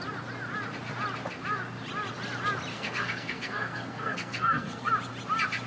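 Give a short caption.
Birds calling in long runs of short, rapidly repeated notes, over the steady low hum of a boat's motor.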